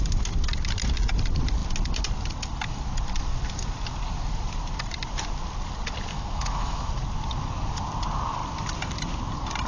Midwinter lake ice activity - Mid winter lake ice activity
Chuncheon lake ice at Lunar New Year 2018
Chuncheon, Gangwon-do, South Korea, 16 February 2018, 15:00